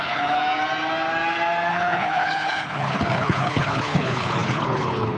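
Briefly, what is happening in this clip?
A high-revving racing car engine.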